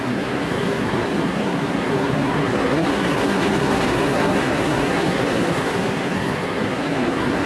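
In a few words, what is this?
wind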